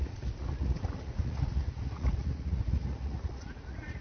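Hoofbeats of a paint horse moving over a sand arena, heard over a low, uneven rumble.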